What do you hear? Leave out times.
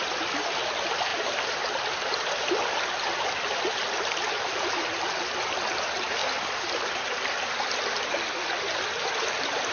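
A stream of water flowing steadily, an even noise with no change in level.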